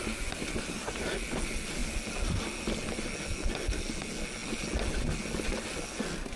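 Bicycle rolling along a rough trail: a steady hiss of tyres on loose ground and rushing air, with scattered sharp clicks and rattles from the bike.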